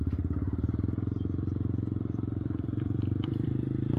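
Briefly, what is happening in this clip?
Yamaha R15 V2's single-cylinder four-stroke engine running steadily at low speed, heard from the rider's seat.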